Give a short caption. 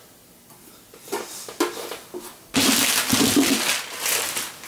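Plastic wrapping and cardboard packaging rustling and crinkling in irregular bursts as an inverter is lifted from its box and handled.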